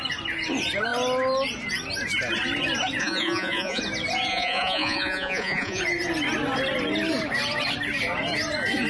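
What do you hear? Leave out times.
Many caged white-rumped shamas (murai batu) singing at once, a dense overlapping chorus of quick whistles and chatter.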